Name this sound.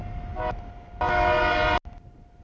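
train horn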